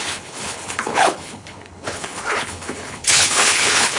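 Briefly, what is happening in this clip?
Paper crinkling and rustling as it is stuffed into a snowmobile jacket's pockets, with the jacket's fabric rustling and the pocket zippers pulled a couple of times.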